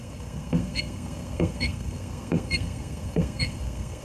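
Mode button on a ZOYI ZT-DQ02 handheld LCR meter pressed about once a second: five faint clicks, most followed by a short high beep from the meter as it steps to the next measurement mode.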